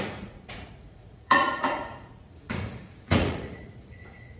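Handling at a microwave oven: a bowl knocks and rings briefly about one and a half seconds in, then a lighter knock, then the microwave door shuts with a deep thud a little after three seconds, the loudest sound here.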